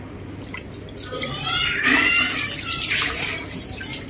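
Baby monkey splashing in a plastic basin of water, with splashes and drips, growing louder about two seconds in.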